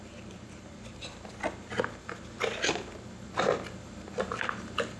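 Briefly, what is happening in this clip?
Cardboard product box being handled and closed by hand: irregular taps, scrapes and rustles.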